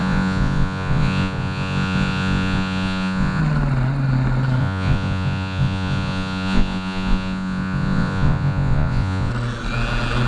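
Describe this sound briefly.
Onboard sound of a TAG racing kart's 125cc two-stroke engine at full race pace. Its pitch climbs out of each corner and drops under braking, over and over.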